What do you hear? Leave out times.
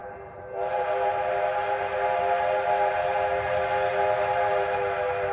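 A steam locomotive whistle blows in one long, steady held note.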